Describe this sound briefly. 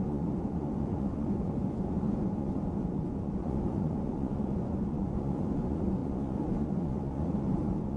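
Steady drone of a Boeing 737-500's CFM56 jet engines and rushing airflow heard inside the cabin over the wing in flight, deep and even throughout.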